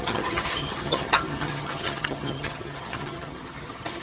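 Screwdriver turning a small screw into the amplifier casing, with a few sharp metal clicks about a second in. A bird cooing in the background.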